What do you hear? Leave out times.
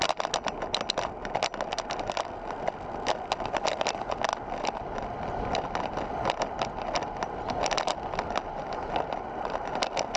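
Wind and tyre noise picked up by an action camera mounted on a road bike riding along a tarmac lane, a steady rush with frequent irregular rattles and knocks from road vibration through the mount.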